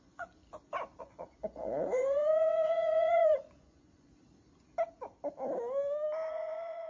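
Small white dog howling twice. Each howl rises in pitch and then holds steady for about two seconds. Short yips come before the first howl, and one more comes just before the second.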